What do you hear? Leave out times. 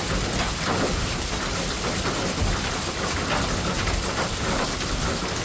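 Steady rain falling.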